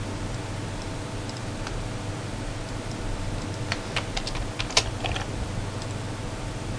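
Computer keyboard keys clicking in a short quick run about three and a half seconds in as a word is typed, with a few fainter clicks earlier, over a faint steady hum.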